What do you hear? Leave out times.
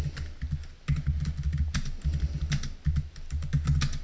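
Typing on a computer keyboard.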